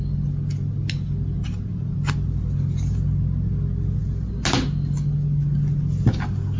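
Light, scattered clicks and taps of rigid plastic card top loaders being handled and set on a table, the sharpest about four and a half seconds in, over a steady low hum.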